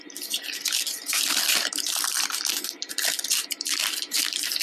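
Off-camera handling of jewelry: irregular rustling with small clicks and clatters as pieces are moved and the next beaded bracelets are picked up.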